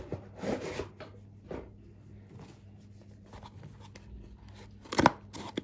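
A small cardboard box being worked open by hand: scraping and rubbing of card as the flaps are pulled, with a sharp tear about five seconds in.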